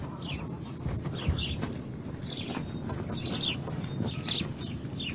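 Rural outdoor ambience: a steady high drone of insects with a bird giving many short, falling chirps, coming more often in the second half.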